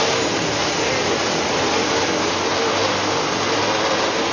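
Several dirt-bike engines running together on a race start line, a steady drone with a faintly wavering pitch as the riders hold them ready.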